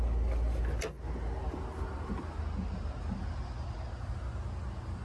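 A pickup truck's hood latch releases with one sharp click about a second in as the hood is raised, over a low steady rumble.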